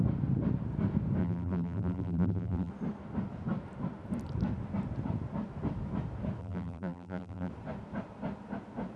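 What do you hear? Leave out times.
Steam locomotive working a train past.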